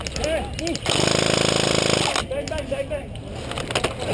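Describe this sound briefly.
Distant shouting voices of players across an airsoft field.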